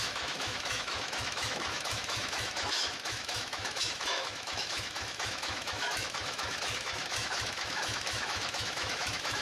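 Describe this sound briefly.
Sawmill's power engine running steadily at idle, with a fast, even low pulsing, and a few light knocks over it.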